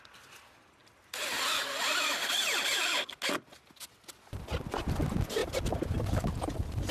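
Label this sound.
cordless drill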